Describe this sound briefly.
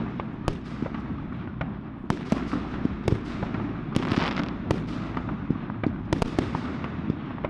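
Aerial fireworks display heard from close to the launch site: shells bursting in a rapid, uneven string of sharp bangs over a continuous rumble and crackle.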